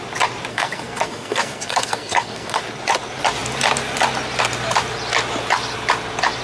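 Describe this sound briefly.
Shod hooves of an Irish cob walking on a tarmac road.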